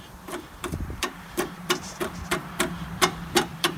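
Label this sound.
air filter housing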